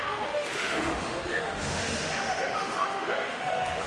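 A basketball bouncing on a hardwood gym floor, with players' voices echoing in the large hall.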